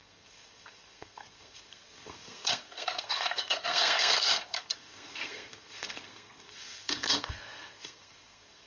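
Paper and small objects being handled on a table: a few short rustles and clicks, the loudest cluster in the middle and another near the end, with quiet stretches between.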